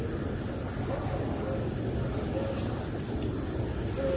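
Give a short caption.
Steady, high-pitched insect chorus shrilling without a break over a faint low rumble.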